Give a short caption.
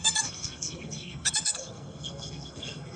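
Goat bleating.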